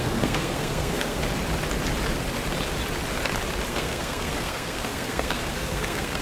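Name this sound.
rain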